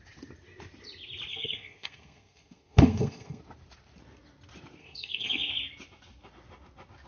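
A bird calls twice, each time a short, high, rapid rattling trill. About three seconds in there is a single heavy thud of a wooden post or log dropped on the dirt ground.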